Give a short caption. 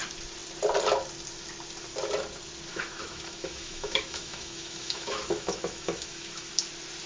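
Sliced onions sizzling in butter in a steel stockpot, with a wooden spoon clicking and scraping against the pot as they are stirred.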